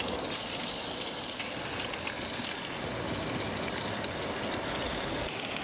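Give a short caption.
Fish fillets frying in a pan, a steady sizzling hiss with fine crackle.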